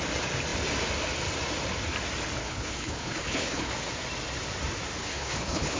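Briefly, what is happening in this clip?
Water rushing steadily through a dam's concrete outlet channel, with wind buffeting the microphone.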